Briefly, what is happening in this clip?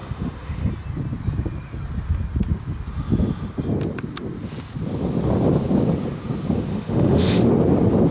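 Outdoor low rumble with a few faint, short bird chirps.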